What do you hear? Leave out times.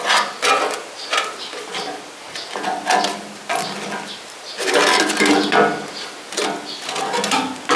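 Baguette slices being turned and lifted on a charcoal grill's metal grate: light taps, scrapes and rustles. Short pitched calls, like birds, come and go throughout.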